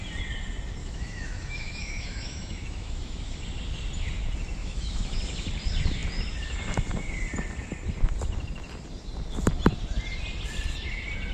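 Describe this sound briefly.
Forest ambience with small songbirds chirping over and over, and a few sharp clicks.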